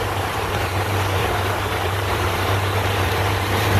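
Motorboat under way, its engine running steadily with a constant low hum, over the rushing of water and wind along the hull.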